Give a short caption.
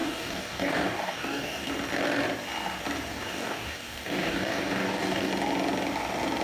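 Electric hand mixer running, its beaters whirring in a plastic mixing bowl of cake batter.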